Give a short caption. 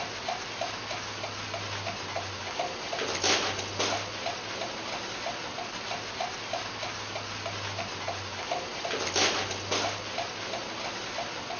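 Rapid, steady ticking over a low hum.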